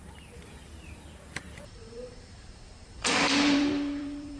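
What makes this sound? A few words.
air rifle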